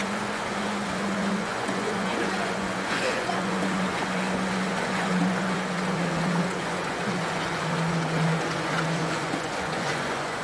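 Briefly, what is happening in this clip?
Outdoor pool ambience: a steady rush of moving water and wind on the microphone.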